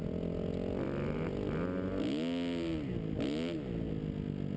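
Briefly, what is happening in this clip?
Dirt bike engine heard from on board the moving bike, pulling away and running down a gravel road. Its pitch climbs as it gets going.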